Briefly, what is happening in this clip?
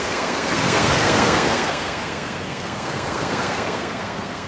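Ocean surf.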